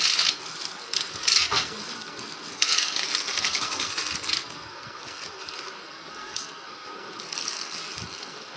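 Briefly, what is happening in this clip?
Plastic wrapping crinkling in several bursts as it is peeled off a gray lump, with a few sharp clicks of pieces on a steel plate, over a steady background hum.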